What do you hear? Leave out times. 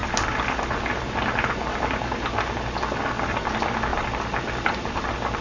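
A pot of seafood soybean paste stew (haemul doenjang-jjigae) boiling, a steady bubbling and crackling.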